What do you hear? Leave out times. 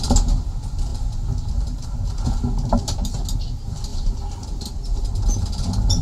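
The 1934 Nesa 929 electric tram running on its rails, heard from the driver's cab.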